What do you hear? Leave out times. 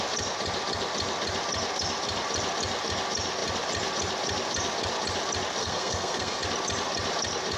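Single-cylinder stationary diesel engine with a heavy flywheel running steadily, each firing stroke giving an even, regular knock.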